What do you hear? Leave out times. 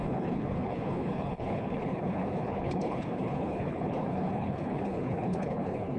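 Metro train running between stations, heard from inside the car: a steady rumble of wheels on rail and traction motors.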